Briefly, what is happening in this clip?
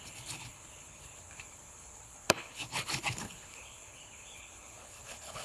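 A broad knife blade scraping the scales off a fish on a board, in several bursts of quick rasping strokes with pauses between. A few single sharp knocks of the blade stand out.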